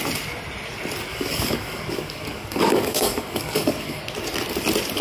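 Plastic-wrapped parcel being handled and its packing tape picked at: irregular rustling and crinkling with scattered sharp crackles, louder for a moment about three seconds in.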